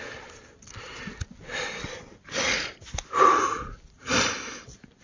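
A person breathing hard, a loud breath about once a second, out of breath from hiking uphill under a heavy backpack.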